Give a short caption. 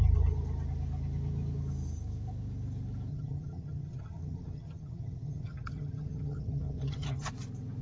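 Car engine and road noise heard from inside the cabin while driving slowly.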